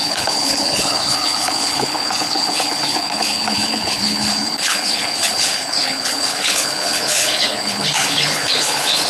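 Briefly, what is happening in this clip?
Workshop hand-work sounds: scattered clicks and light knocks over a steady high-pitched whine and a low hum.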